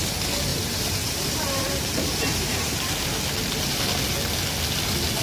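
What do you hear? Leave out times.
Water from a fountain's jet spraying up and falling back onto a stacked-stone cone and into the pool, a steady hiss of splashing spray.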